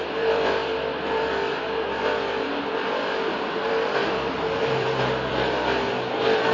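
Car engines running as cars drive along a race circuit's pit lane, with the sound swelling briefly near the end.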